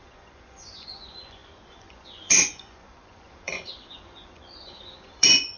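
A hammer strikes a steel chisel held against the corner of a brass buckle on an anvil, cutting decorative chisel marks. There are two sharp, ringing metallic strikes about three seconds apart, with a lighter tap between them.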